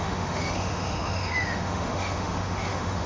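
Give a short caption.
Gulls calling.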